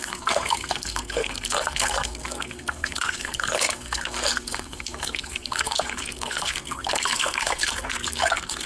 Sound of water moving in a bucket